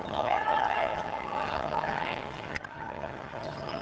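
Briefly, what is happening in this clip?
Voices calling out during a football match, in a language the transcript did not pick up.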